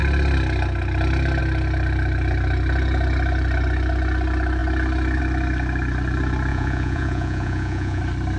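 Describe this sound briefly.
2016 Audi S3's turbocharged 2.0-litre four-cylinder idling after a cold start, heard through its AWE SwitchPath exhaust with the valves open: a steady low drone.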